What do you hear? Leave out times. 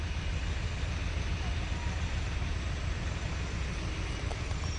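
Slow-moving road traffic of trucks and cars: a steady low engine rumble, with a few short horn toots.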